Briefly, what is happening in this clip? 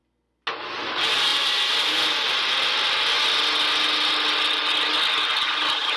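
Personal push-down blender running.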